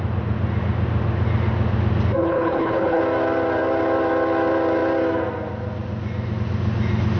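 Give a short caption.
CSX diesel freight locomotives sounding a multi-note air horn in the grade-crossing pattern, long, long, short, long, over the steady drone of their engines. After the last blast the double-stack intermodal well cars roll past with a steady rumble and clickety-clack of wheels on rail joints.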